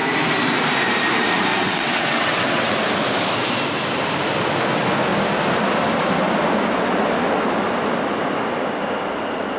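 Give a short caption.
The four CFM56-5C turbofan engines of an Airbus A340-300 on final approach.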